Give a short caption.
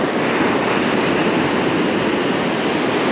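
Surf breaking and washing up a sandy beach: a steady rushing noise.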